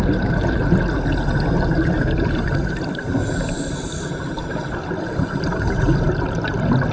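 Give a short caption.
A scuba diver breathing through a regulator, heard underwater.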